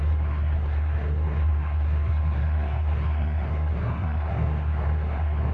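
Fishing vessel's engine running, a steady loud low drone.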